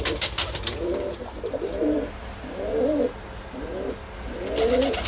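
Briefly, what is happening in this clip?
Several Birmingham Roller pigeons cooing over and over, their rolling coos overlapping, over a steady low hum.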